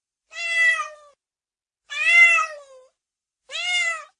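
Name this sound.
cat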